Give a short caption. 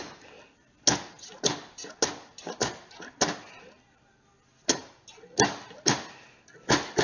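A Honda CT70 front fork's inner tube being yanked up and slammed again and again inside its lower slider, to knock it out past the fork seal that traps it.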